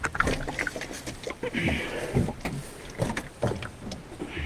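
A full, heavy plastic water container being shoved into a wire-grid cube shelf: an irregular string of knocks, clunks and scrapes of plastic against metal wire, with two longer scraping stretches about two seconds in and near the end.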